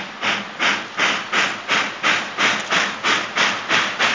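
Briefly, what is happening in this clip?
Southern Pacific 2472, a 4-6-2 Pacific steam locomotive, working hard toward the listener with a steady run of sharp exhaust chuffs.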